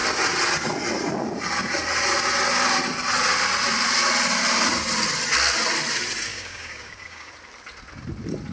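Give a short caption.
Diesel engine of a New Holland (Fiat) 70-66S tractor running steadily as the tractor drives.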